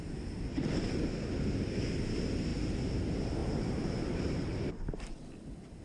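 Wind buffeting the microphone over waves breaking on a sandy beach: a loud, steady rushing that eases about five seconds in.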